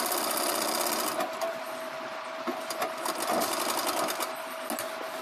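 Marvy straight-stitch sewing machine running in a fast, even rattle of stitches, slowing and stopping about a second in. A few light clicks follow, with a sharper one near the end.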